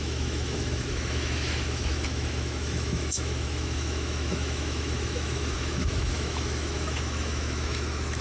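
A steady low hum, engine-like, runs throughout. A sharp click comes about three and a half seconds in, and faint knocks follow about six seconds in.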